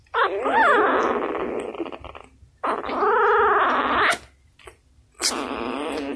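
Six-day-old Labrador puppies whining and squealing: three separate cries, the middle one rising and then falling in pitch.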